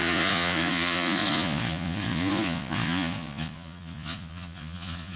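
Lifted Toyota mud truck's engine revving hard as it churns through a mud pit, with a spray of mud and water over it. About two seconds in the revs swing up and down sharply several times. Then the engine drops lower and quieter as the truck leaves the mud.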